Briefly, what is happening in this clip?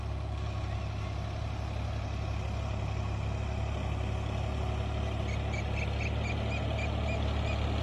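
Al-Ghazi tractor's diesel engine running steadily under load as it drags a rear levelling blade through loose soil.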